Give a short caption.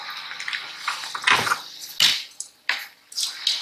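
Metal parts of a hand-cranked meat grinder being taken apart: the perforated cutting plate and cross-shaped blade pulled from the candy-packed barrel and set down on a plastic tray. The sound is a series of irregular clinks and knocks with some gritty scraping.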